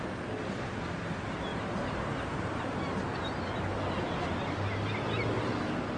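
Steady outdoor ambient noise, an even wash with no single event standing out, with faint high chirps scattered through it.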